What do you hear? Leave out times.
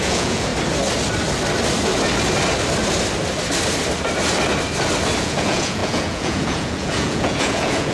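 Covered hopper cars of a BNSF manifest freight train rolling past close by at steady speed: a continuous rumble of steel wheels on rail, broken by frequent clicks as the wheels cross rail joints.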